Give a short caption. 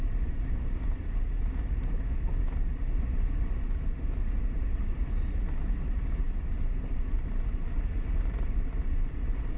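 Road noise heard inside a car's cabin while driving slowly over gravel: a steady low rumble of engine and tyres, with scattered light clicks and knocks.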